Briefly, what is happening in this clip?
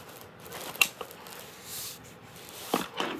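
Plastic toy dart blaster being handled close to the microphone: irregular clicks and knocks of plastic parts, with fingers rubbing and shuffling against the toy.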